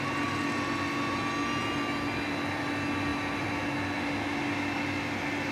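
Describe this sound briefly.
Double-cavity PVC trunking extrusion line running.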